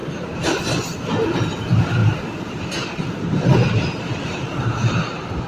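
New York City subway A train heard from inside the car, running through the tunnel with a steady low rumble and a few sharp wheel knocks over the rail joints, about a half, two and a half and three and a half seconds in. The train is nearing its next station, Grant Avenue.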